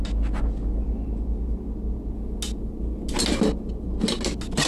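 Scattered short clicks and brief scraping noises over a low steady hum, the loudest cluster about three and a half seconds in and another just before the end.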